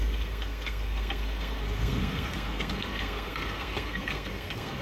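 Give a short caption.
Model train coaches rolling past on the track, their wheels ticking steadily over the rail joints.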